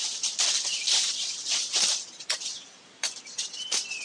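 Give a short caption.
Leafy branches rustling and swishing in bursts, with many sharp snaps and clicks of branches being cut with hand pruning shears.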